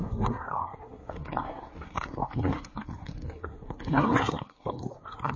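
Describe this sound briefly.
Muffled underwater sound picked up by a camera held below the surface: water gurgling and rumbling against the mic.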